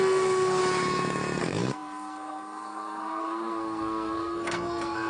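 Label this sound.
model jet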